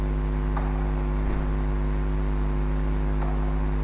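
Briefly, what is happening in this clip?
Steady electrical mains hum, with faint, scattered taps and scrapes of chalk writing on a chalkboard.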